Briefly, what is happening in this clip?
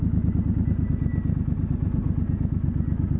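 Triumph Scrambler 1200 XC's 1200 cc parallel-twin engine running at low revs while riding slowly, with a few short louder stretches as the throttle is opened.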